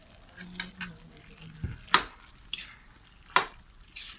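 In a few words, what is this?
spoon in pan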